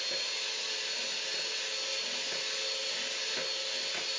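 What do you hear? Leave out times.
Electric hand mixer running steadily, its beaters whisking eggs and honey in a plastic bowl. The motor gives a steady whine that creeps slightly higher in pitch, with occasional light ticks.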